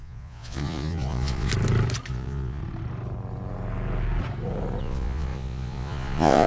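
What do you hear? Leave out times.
A lion growling.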